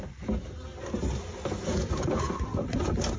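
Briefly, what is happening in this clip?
Honey bees buzzing around a colony being cut out of a camper's wall cavity.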